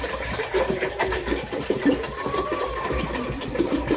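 Water poured in a steady stream from a large plastic bottle into a steel cooking pot, splashing into the pot.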